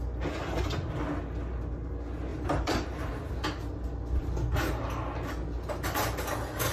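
Kitchen handling noises: scattered knocks and clatter of household items being moved, with two sharp clacks about two and a half seconds in and the loudest knock near the end.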